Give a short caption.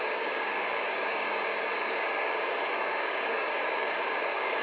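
Radio receiver hissing with steady static while no station is talking.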